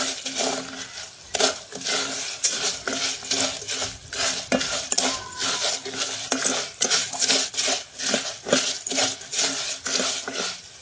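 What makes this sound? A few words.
stirring spoon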